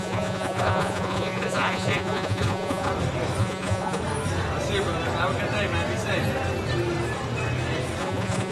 Ave, Ridgewood, NY, USA - 71st Avenue Plaza
Sunday afternoon at 71st Avenue Plaza, Ridgewood.